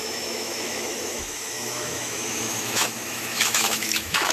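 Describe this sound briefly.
Vacuum cleaner running on carpet with a steady whine, rattling as it picks up dry debris.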